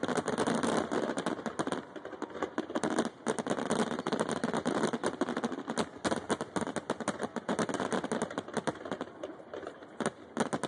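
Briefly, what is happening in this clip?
Fireworks display in a dense barrage.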